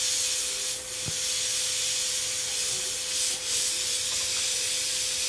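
Oxygen–MAPP gas hand torch burning with a steady hiss.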